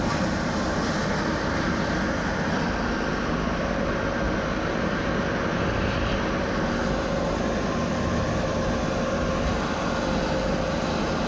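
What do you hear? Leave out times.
An engine running steadily at a constant speed, with a low rumble and a steady hum.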